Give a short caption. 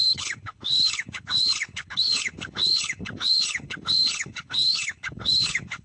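Gray francolin calling.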